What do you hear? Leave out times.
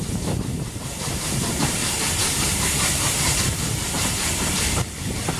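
Steam-hauled heritage train running, heard from a carriage window: the steady rumble and clatter of the coach wheels over the rails, with the steam locomotive working up ahead.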